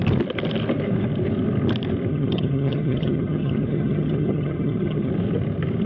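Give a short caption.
Mountain bike rolling slowly over a gravelly forest dirt road: a continuous rough rumble of tyres and frame rattle, with sharp knocks as the bike hits bumps.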